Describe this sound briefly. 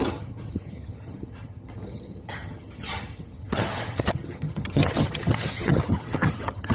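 Handling noises: scattered clicks and knocks of kitchen utensils and items being moved about.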